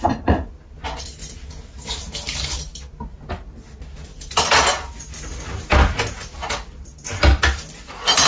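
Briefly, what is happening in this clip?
Kitchenware being handled: a string of separate clatters, knocks and clinks of metal utensils and a frying pan with a glass lid being picked up and set down.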